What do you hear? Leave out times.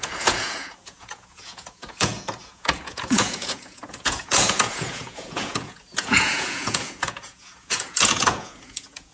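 Irregular clicks, taps and short rustles of small plastic wire connectors being unplugged and a circuit board being lifted out of an opened projector.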